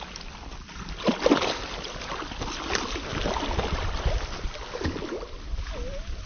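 Water sloshing and splashing irregularly, with scattered short knocks.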